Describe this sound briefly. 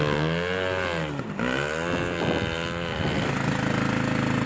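Small single-cylinder engine of a Baja SAE off-road buggy running under load, its revs rising and falling several times.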